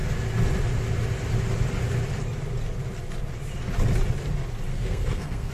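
Steady low rumble of a lorry's engine and tyres on the road, heard from inside the cab while driving. A brief louder jolt comes a little past the middle.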